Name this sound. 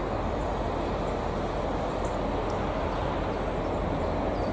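ambience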